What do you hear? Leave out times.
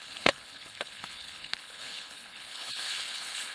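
Ground beef sizzling in a frying pan over a campfire, with sharp ticks and scrapes as a fork breaks up the meat against the pan.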